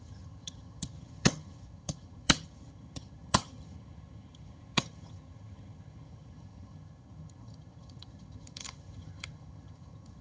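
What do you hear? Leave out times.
Bare knuckles knocking on the trimmed husk of a young coconut: about nine sharp knocks in quick succession, followed later by a few fainter taps as husk fibres are picked and torn away.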